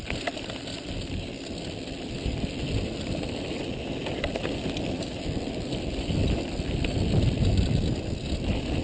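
Mountain bike riding fast down a gravel singletrack: tyres rumbling and crunching over loose stones, with knocks and rattles from the bike over bumps and wind buffeting the microphone. The noise gets louder about two-thirds of the way through.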